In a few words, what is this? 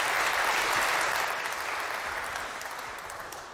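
audience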